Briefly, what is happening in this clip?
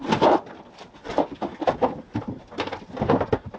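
Scattered light knocks, scrapes and rustles of hand work on the car's engine mount.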